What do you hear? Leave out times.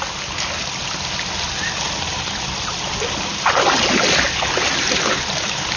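Water running and trickling steadily through a powered Tidy Kitty high banker used for gold clean-up, over a steady low hum.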